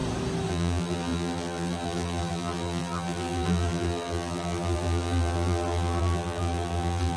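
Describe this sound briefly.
2007 Mazak Quick Turn Nexus 350-II CNC lathe running with its spindle and chuck turning: a steady machine hum with several constant whining tones and a few brief glides in pitch.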